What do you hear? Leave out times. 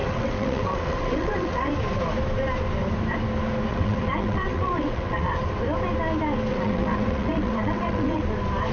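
Trolleybus running through the Tateyama tunnel, heard from inside: a constant low rumble with a steady electric whine, and passengers' voices faintly in the background.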